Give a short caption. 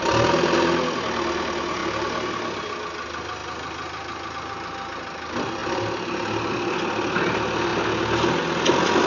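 JCB backhoe loader's diesel engine running and revving up and down under load as the machine digs, with louder surges several times and an occasional sharp knock.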